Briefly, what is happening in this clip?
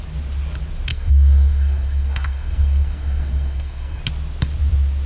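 Beach volleyball being struck by hand.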